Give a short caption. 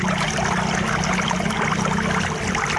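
Steady background hiss with a constant low hum, and faint scattered light clicks of a small screwdriver working screws out of a laptop's metal keyboard plate.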